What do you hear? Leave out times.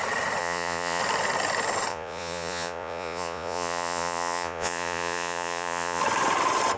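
A hand-held turning tool cutting into a spinning wooden workpiece on a lathe: a continuous rasping scrape of steel on wood as shavings come off, over a steady tone from the running lathe. The sound drops out briefly about a dozen times.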